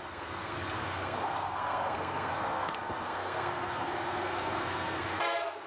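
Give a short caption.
CSX diesel freight locomotives approaching and sounding the horn in the grade-crossing pattern: long, long, short, long.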